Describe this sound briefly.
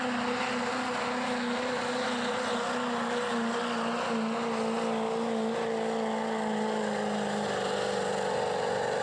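Modified diesel pickup engine at full throttle, dragging a weight-transfer pulling sled; it holds a steady high rev.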